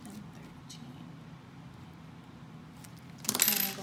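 Paper banknotes rustling as a stack of bills is picked up and handled, a short crisp burst near the end over a low steady hum.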